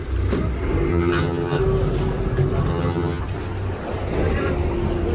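Boat engine idling with a steady low rumble, and a sharp knock nearly one and a half seconds in.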